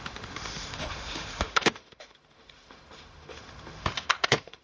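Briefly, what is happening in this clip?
A football being kicked and bouncing on paving.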